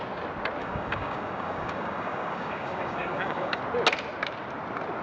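Inline skate wheels rolling on an outdoor roller hockey court, with sharp clacks of sticks and puck, the loudest about three and a half seconds in.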